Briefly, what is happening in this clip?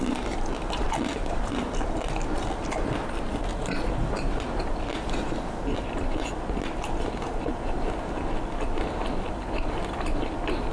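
Person eating crispy fried red tilapia.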